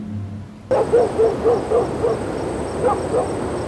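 Night-time outdoor ambience that starts suddenly about a second in. A steady high insect drone and regular chirps run under a string of short, low calls repeating several times a second.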